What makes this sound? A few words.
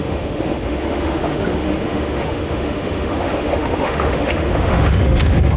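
wading water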